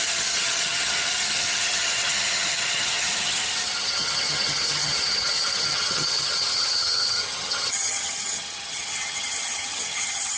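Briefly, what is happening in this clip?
Electric angle grinder running with its abrasive disc grinding the teeth of a rusty steel gear: a steady motor whine over a harsh grinding hiss.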